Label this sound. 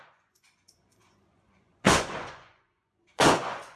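pistol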